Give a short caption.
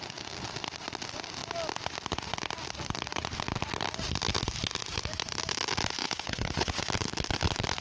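A ground firework spraying sparks and crackling.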